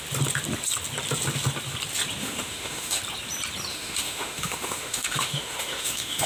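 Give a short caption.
Eating sounds: a man chewing and smacking his lips as he eats pancit, rice and chicken with his fingers, heard as a scatter of small clicks and smacks.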